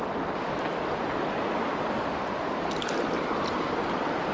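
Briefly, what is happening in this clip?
Shallow river rushing over a rocky bed, a steady rush of water. A few short sharp clicks come through it.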